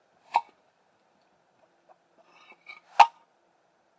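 Concrete blocks being set down: two sharp knocks, one about 0.4 s in and a louder one about 3 s in, with faint scraping and clicks just before the second.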